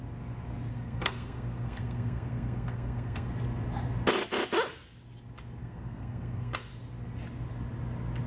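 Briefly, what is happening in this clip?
Power ratchet with an Allen socket spinning out the hex bolts on a pressure-washer plunger pump's brass head.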